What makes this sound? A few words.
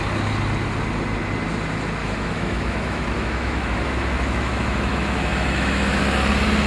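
fire engine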